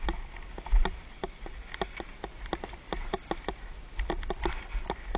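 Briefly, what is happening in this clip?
Handlebar-mounted camera on a mountain bike riding a rocky dirt trail. The bike rattles, with frequent sharp knocks as the tyres hit rocks and ruts over a low rumble.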